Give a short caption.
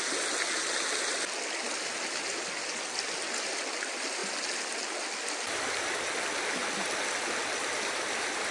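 A river flowing over rocks, a steady rush of water.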